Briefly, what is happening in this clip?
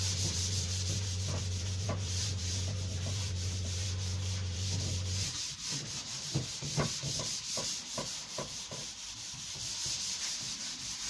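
Hand sanding with a sanding block across a primed plywood panel.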